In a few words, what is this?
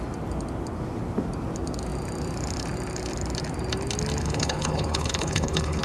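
fishing reel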